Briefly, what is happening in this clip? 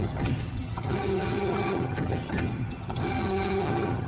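Kubba encrusting machine running through its forming cycle.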